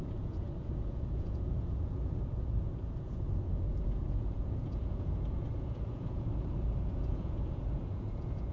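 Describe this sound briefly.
Car driving, heard from inside the cabin through a windscreen-mounted dash cam: a steady low rumble of engine and tyre noise.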